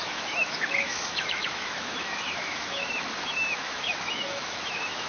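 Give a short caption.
Birds chirping.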